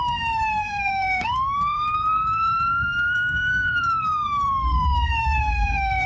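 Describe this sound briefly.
A siren wailing.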